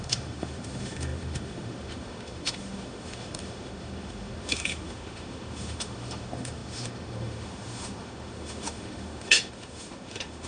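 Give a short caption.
Eating salad up close: chewing and a few sharp clicks of a fork against the bowl.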